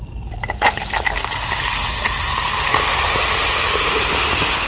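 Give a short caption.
A can of carbonated soda is opened with a couple of sharp clicks.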